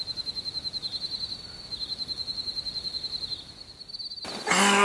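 Crickets chirping in a high, rapid, pulsing trill that pauses briefly now and then. Near the end comes a short, loud breathy sound.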